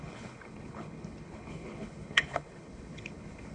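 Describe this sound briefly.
A person chewing food close to the microphone: soft, irregular mouth clicks and crunches over a low steady hum.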